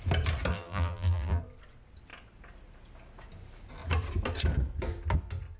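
Metal clanking and clinking from tools, bolts and a steel pump frame knocked against each other as the frame is unbolted and separated from the pump and motor. The knocks come in two bursts, one early on lasting about a second and a half and another about four seconds in.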